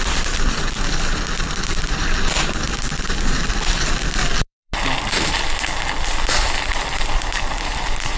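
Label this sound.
fire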